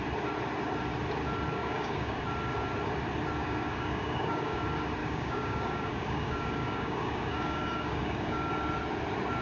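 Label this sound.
backup alarm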